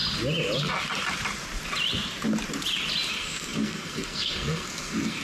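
A songbird singing quietly: short, high, rising chirped phrases repeated every second or so.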